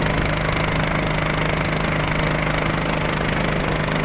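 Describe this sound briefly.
Small boat engine running steadily at an even pitch.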